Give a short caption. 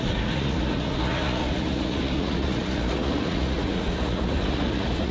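Diesel-hauled train passing close by.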